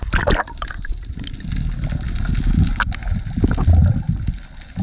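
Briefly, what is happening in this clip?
Water heard through an underwater camera: water rushing and sloshing past as a diver swims.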